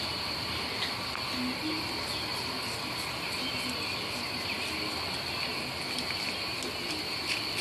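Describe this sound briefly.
Crickets trilling steadily in a high, even drone, with scattered faint clicks.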